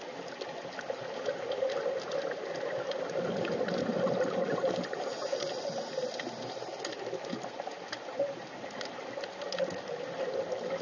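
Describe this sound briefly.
Underwater sound picked up through a camera housing: a steady muffled wash of water.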